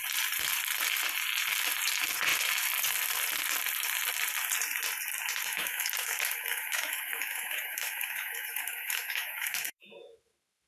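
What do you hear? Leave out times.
Potato fingers deep-frying in hot oil in a wok: a steady crackling sizzle with many small pops.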